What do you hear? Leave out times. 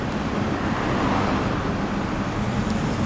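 Kawasaki Z1000's inline-four engine idling steadily through an LCI Parts titanium slip-on muffler, swelling slightly a few times.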